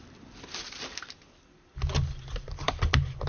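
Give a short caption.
Trading card packaging being torn open and cards handled: crinkling and tearing of wrappers, with scrapes and clicks of cards and low handling knocks on the table.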